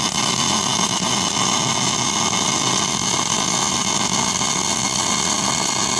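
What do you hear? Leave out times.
MIG welder arc crackling steadily as a weld run is laid onto a steel tapered roller-bearing cup.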